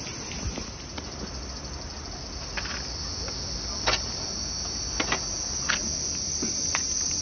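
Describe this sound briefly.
Insects singing.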